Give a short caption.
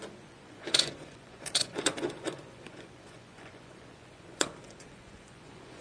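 Hamster eating, nibbling and cracking a sunflower seed.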